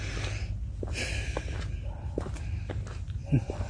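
A man breathing deeply in the open air, two audible breaths about a second apart, with faint ticks and rustles over a steady low rumble, then a short 'hmm' near the end.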